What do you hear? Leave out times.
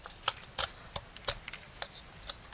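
Knife blade shaving and scraping a dry reed in short, irregular strokes, faint and scratchy, as the nib of a reed calligraphy pen (qalam) is hollowed out to a rounded shape.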